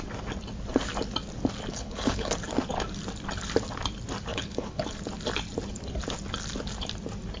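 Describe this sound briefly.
Close-miked chewing and wet mouth sounds of a person eating rice and meat curry by hand, with frequent clicks and smacks, over a steady low hum.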